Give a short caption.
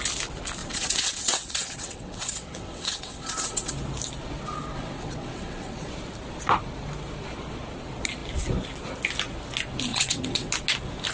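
Clear plastic packaging of a self-heating meal crinkling and tearing as it is handled and pulled open, in clusters of short crackles.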